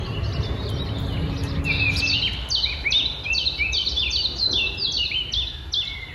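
A small bird singing a quick run of repeated high chirps, each note dropping in pitch, about three a second, starting about one and a half seconds in, over a low steady background rumble.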